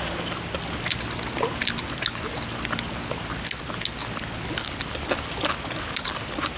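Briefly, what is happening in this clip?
Close-up chewing and biting into a charred roasted frog.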